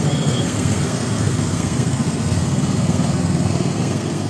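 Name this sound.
motor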